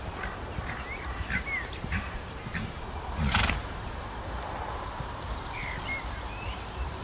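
A horse cantering in a sand arena, its hoofbeats coming as muffled thuds about every half second. There is a loud short burst about three seconds in.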